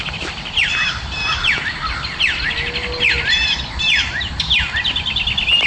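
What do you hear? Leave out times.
Birdsong from a northern mockingbird, loud, singing varied phrases, each repeated several times in quick runs, with other birds faint behind it.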